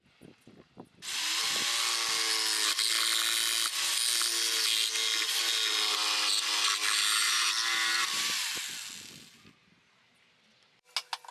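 Corded jigsaw with a T118A metal-cutting blade sawing through a window-screen frame profile. It starts about a second in, runs steadily for about seven seconds, then winds down. A few light knocks come near the end.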